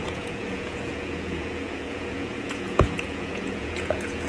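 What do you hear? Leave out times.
Steady background hum with soft eating and handling of food in a plastic takeout tray.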